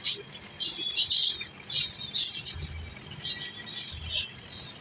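Small birds chirping faintly in short, irregular calls.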